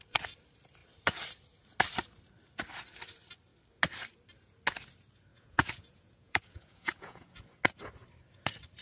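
Hand digger being driven into hard, dry clay soil, striking about once a second. Each sharp strike trails off in a short scrape of dirt.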